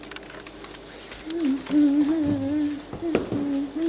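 A person humming a wavering tune with closed lips, starting about one and a half seconds in, with a couple of light knocks partway through.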